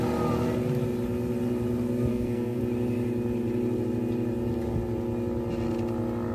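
Fibreglass jet boat's car engine, driving a jetski water jet, running steadily at speed with an even, unchanging pitch. The sound fades slightly as the boat moves away.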